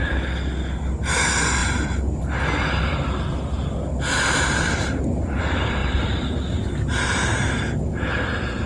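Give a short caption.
A hiker breathing hard from climbing a steep hillside.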